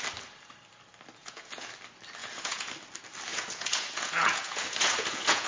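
Plastic pepperoni package crinkling as it is pulled open and handled, in short irregular crackles.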